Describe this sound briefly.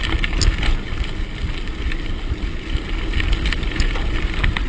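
Mountain bike rolling fast over a dirt and gravel track: tyre noise and wind buffeting the microphone.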